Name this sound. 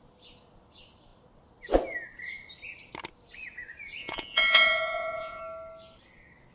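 bird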